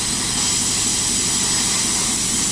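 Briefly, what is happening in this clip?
Small hand-held sandblasting gun spot-blasting rivet heads with dry black iron sand.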